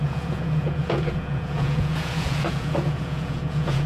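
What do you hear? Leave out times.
A motor running with a steady low hum, under rustling and light knocks of someone moving about and handling gear.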